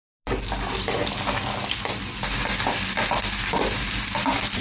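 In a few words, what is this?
frying onions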